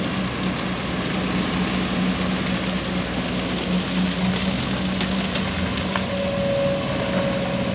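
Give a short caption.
Kobelco hydraulic excavator's diesel engine running steadily with a low drone as the machine digs and lifts wet mud with its bucket.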